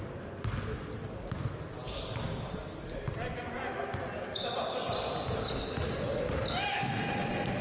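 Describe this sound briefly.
A basketball bouncing on a hardwood gym floor, with scattered thumps of play and players' voices in a large gym.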